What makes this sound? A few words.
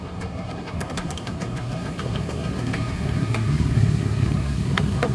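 traffic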